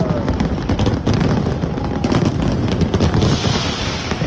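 Fireworks exploding in rapid succession: dense booming and sharp crackling pops. A steady hiss joins about three and a half seconds in.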